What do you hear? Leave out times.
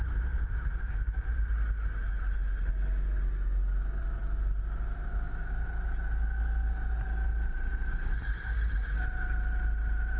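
Go-kart engine heard from onboard, its pitch rising and falling as the kart accelerates out of corners and slows into them through the lap, over a steady low rumble.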